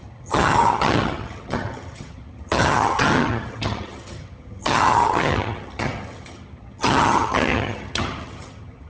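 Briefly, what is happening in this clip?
Kettlebell snatch jumps on a concrete garage floor.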